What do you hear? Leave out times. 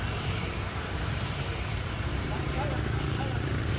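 Kubota L5018 tractor's diesel engine running as the tractor is driven up steel loading ramps onto a truck bed.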